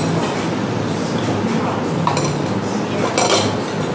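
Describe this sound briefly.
Ceramic soup spoon and metal chopsticks clinking against a ceramic soup bowl while eating: about ten sharp, irregularly spaced clinks over a steady background hum.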